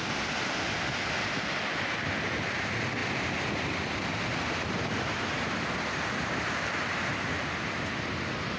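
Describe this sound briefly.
Rough surf breaking and washing up a sandy beach in a steady rush of noise, with wind buffeting the microphone.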